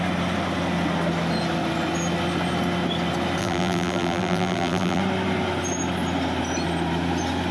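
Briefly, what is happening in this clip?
Caterpillar D6R XL bulldozer's diesel engine running steadily under load while it pushes dirt.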